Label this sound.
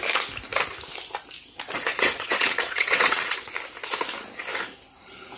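dog chewing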